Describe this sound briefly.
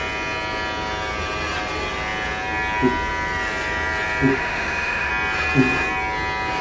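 Cordless electric pet clippers running with a steady buzz as they shave a Pembroke Welsh corgi's coat down short.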